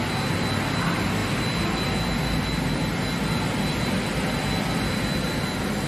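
Steady rushing noise of workshop machinery and moving air, even throughout, with a thin steady high whine above it.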